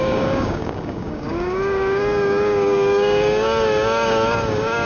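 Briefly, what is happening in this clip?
Yamaha R6 inline-four motorcycle engine powering a micro sprint car, heard onboard at racing speed.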